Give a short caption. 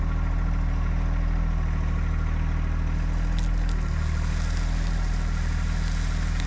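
Compact tractor's engine running steadily.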